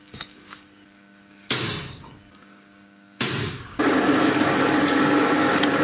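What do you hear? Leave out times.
A run of workshop sounds: a few metal clinks and knocks.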